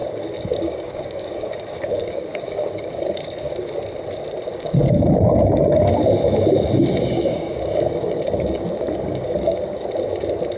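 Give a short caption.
Scuba regulators' exhaled bubbles heard underwater.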